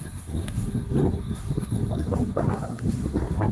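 Irregular footsteps crunching on gravel.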